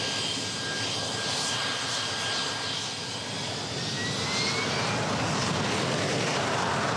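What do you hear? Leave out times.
AV-8B Harrier II's Rolls-Royce Pegasus turbofan whining.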